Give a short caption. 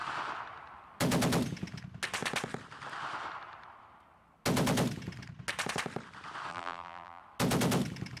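Belt-fed machine gun firing short bursts of a few rounds each.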